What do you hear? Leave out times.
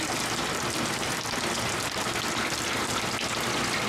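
Water from an artificial rock-face waterfall fountain splashing and trickling into its pool: a steady wash of falling water with scattered sharper drips and splashes.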